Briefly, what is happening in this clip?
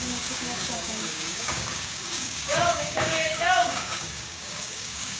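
Noodles stir-frying in a wok over a gas burner.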